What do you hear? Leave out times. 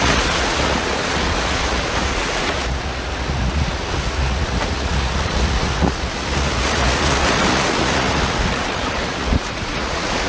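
Whitewater rapids rushing and splashing around an open canoe's hull.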